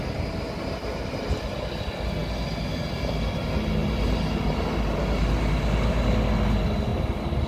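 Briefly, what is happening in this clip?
2012 International 8600 tandem-axle truck tractor driving at low speed, its diesel engine running steadily with a low rumble.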